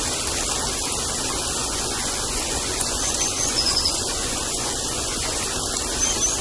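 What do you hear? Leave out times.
Steady rain falling, with a small bird giving a short high two-note chirp.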